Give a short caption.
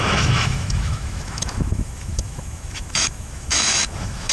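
Hammer blows on a seal driver, driving a new seal into a truck wheel hub.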